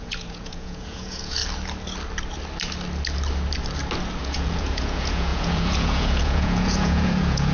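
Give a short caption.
Close-miked chewing of rice and small fish, with wet mouth smacks and scattered sharp clicks.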